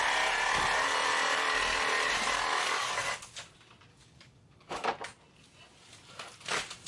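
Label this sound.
reciprocating saw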